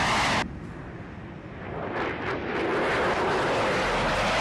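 F-16 fighter jet engine at takeoff thrust: a loud jet rush that cuts off suddenly just over half a second in, then builds up again over the next few seconds as another F-16 climbs out after takeoff.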